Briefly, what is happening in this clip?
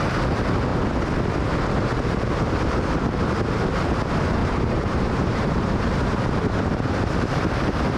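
Steady road noise of a car driving at highway speed: tyre and wind noise, even throughout.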